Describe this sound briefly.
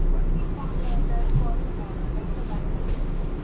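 Interior running noise of an R188 New York City subway car: a steady low rumble of the wheels on the rails.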